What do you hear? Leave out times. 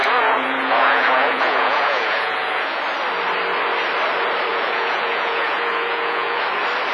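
CB radio receiving long-distance skip on channel 28: steady static hiss with faint, unintelligible voices buried in it and steady tones from other stations' carriers that come and go, its loudness shifting as the signals fade in and out.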